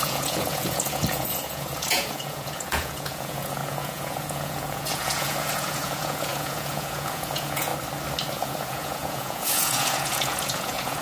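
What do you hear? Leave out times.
Hot oil sizzling and bubbling steadily as masala-coated fish pieces deep-fry in a kadai.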